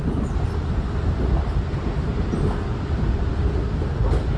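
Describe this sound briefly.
Taiwan Railway EMU900 electric multiple unit running at speed, heard from inside the car: a steady rumble of wheels on rail, with a few faint clicks.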